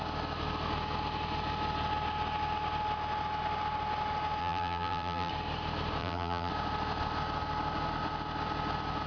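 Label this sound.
ATV engine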